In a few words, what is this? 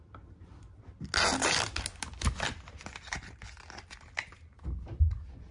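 plastic wrapper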